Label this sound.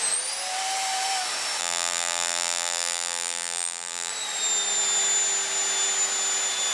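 vacuum cleaner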